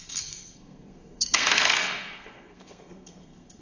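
Light metallic clicks from a fretsaw's steel frame and its clamp fittings being handled, then a sharp click about one and a half seconds in followed by a brief clatter that fades out.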